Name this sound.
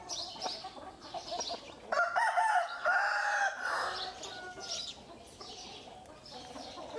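rooster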